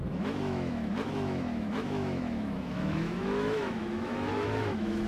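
Car engine revving: three quick blips in the first two seconds, then a longer climb in pitch that drops off near four seconds, after which it holds a steadier note.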